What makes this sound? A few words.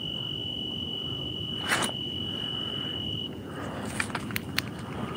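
cricket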